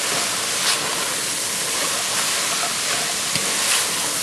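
Corn kernels, vegetables and freshly added flour sizzling steadily in a pot over high heat, with a few light scrapes of a wooden spoon stirring the mixture.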